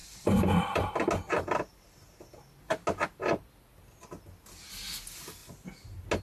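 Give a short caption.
Scattered clicks, taps and scrapes of a small T10 Torx driver and fingers working at the screws in the plastic instrument cluster cowling.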